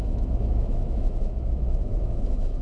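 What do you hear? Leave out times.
Car driving on a wet road, heard from inside the cabin: a steady low rumble of engine and tyre noise.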